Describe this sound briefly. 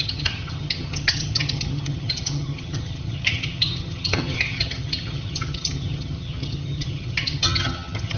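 Banana dough balls deep-frying in hot oil in a metal wok.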